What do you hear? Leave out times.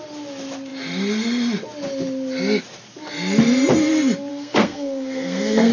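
A man's mock zombie moans: a string of drawn-out, rising-and-falling groans, with a couple of sharp clicks in between.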